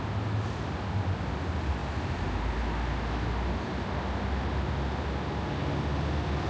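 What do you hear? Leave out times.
Street traffic.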